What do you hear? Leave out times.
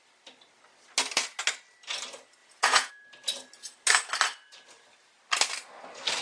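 Dishes, a stainless steel bowl and cutlery clinking and clattering as a dishwasher is unloaded.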